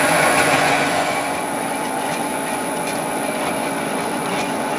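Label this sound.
milling machine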